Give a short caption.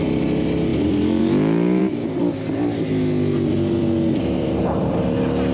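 KTM 790 Duke parallel-twin engine swapped into a sport quad, running loud under way with its pitch rising and falling with the throttle.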